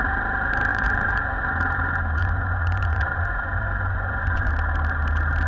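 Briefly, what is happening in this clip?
Royal Enfield Himalayan's single-cylinder engine running steadily under way at low speed, a continuous deep rumble, with scattered clicks and rattles as the motorcycle rides over a rough dirt and stone track.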